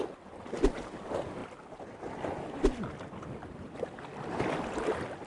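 Rough sea surging and washing against the rocks, with wind buffeting the microphone and two sharp knocks about a half and two and a half seconds in.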